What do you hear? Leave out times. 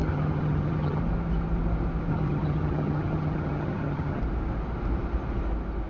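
Airbus A320 landing, heard from the cabin over the wing.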